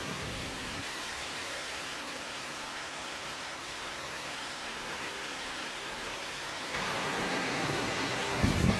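Steady heavy rain hissing during a thunderstorm, growing louder about six and a half seconds in, with a brief low rumble of thunder near the end.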